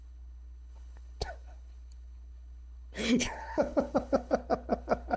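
A man laughing heartily, starting about three seconds in with a sharp breath and then a run of rhythmic 'ha-ha' pulses, about five a second, fading toward the end. A single faint click comes about one and a half seconds in.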